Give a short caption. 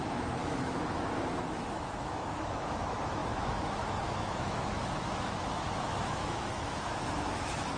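Heavy lorry diesel engines running at low speed as articulated trucks manoeuvre in a yard, over a steady rumble of traffic.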